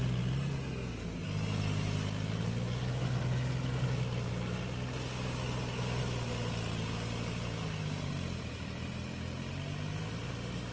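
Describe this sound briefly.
A tractor's diesel engine running under load while it pulls a rotary tiller through a muddy paddy field.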